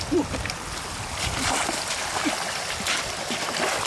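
Shallow water splashing and sloshing, with a louder splash about one and a half seconds in and two sharp knocks near the end.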